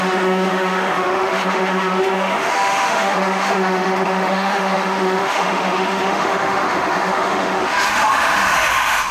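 Hand-held stick blender running steadily in thickening soap batter of olive oil and lye solution, its motor humming under the churning of the mix. Near the end it is switched off and the hum falls in pitch as the motor winds down.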